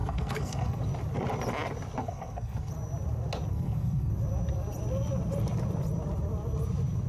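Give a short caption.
Small electric RC rock crawler (Axial SCX10 II with a brushed 35-turn motor) crawling slowly over rocks: a low motor and gear whir with frequent clicks and knocks of tyres and chassis on stone.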